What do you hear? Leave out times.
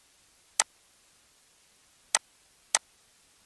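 Computer mouse button clicking.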